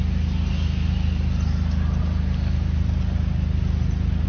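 A steady low hum of an engine running at idle, with an even, fast pulse.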